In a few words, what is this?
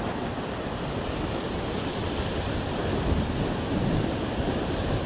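ocean waves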